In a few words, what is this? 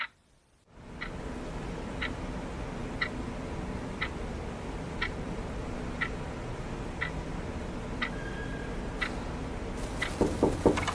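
clock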